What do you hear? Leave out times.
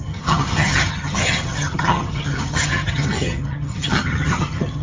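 Three French bulldogs play-fighting on a plush dog bed: a continuous, irregular run of short dog noises mixed with scuffling on the bedding.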